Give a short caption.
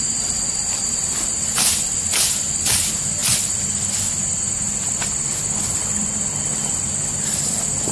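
Forest insects keep up a steady, faint high-pitched drone.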